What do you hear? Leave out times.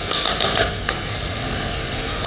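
A utensil clicking against a bowl and cooking pot as marinated chicken is tipped in.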